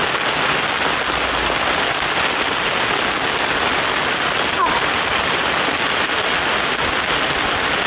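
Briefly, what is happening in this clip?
Steady rain of a brief downpour falling on open grassland, an even hiss throughout.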